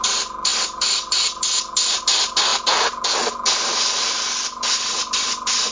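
Compressed air from a compressor nozzle hissing in rapid short blasts, about three or four a second, with one longer blast a little past halfway. It is flushing isopropyl alcohol through a valve radio's tuning mechanism to clean out excess WD-40.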